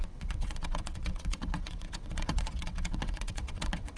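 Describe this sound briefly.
Fast, steady typing on a custom KBD75 mechanical keyboard with Gateron Clear linear switches, PBT keycaps and a bent steel case: a dense stream of keystroke clacks with a few brief pauses between bursts.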